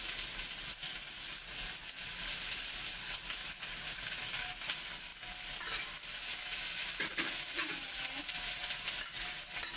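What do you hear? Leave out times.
Onion pieces sizzling in hot oil in a steel wok, added to ginger already frying, with a steady hiss. A metal spatula stirs them, making scattered clicks and scrapes against the wok.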